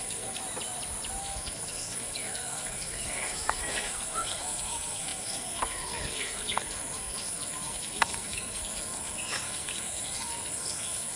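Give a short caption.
Wild birds chirping and whistling on and off over a steady high-pitched insect hiss, with a few sharp clicks scattered throughout.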